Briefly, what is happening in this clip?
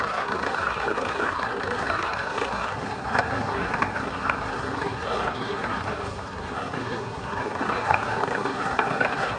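Geared clay-processing machine running steadily.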